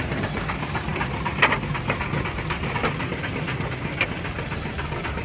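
Fishing boat's engine running steadily at a low idle, with a couple of short sharp knocks.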